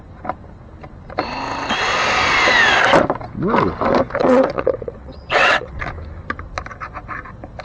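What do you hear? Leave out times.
Power drill with a screwdriver bit driving screws through an inverter's mounting flange into a plastic panel. It runs in several short spurts, its pitch changing as the screws bite, with knocks and clatter of handling between runs.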